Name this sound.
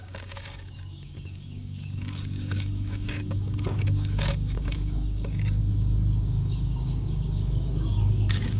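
stick knocks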